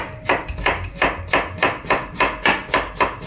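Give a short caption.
Chef's knife slicing a cucumber on a wooden cutting board.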